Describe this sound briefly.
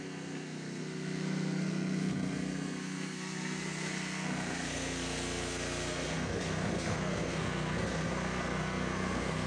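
An engine idling steadily, heard from inside a car's cabin.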